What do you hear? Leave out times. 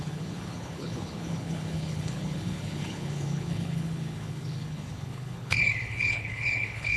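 A steady low hum throughout.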